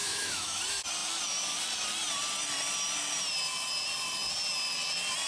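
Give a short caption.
Electric drill spinning a foam polishing ball against a cured resin finish on a wooden board, buffing in polish; the motor whine drifts up and down in pitch as the speed changes.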